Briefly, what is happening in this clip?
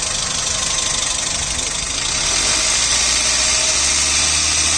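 Suzuki Swift VXi petrol engine running, heard from over the open engine bay: it idles steadily.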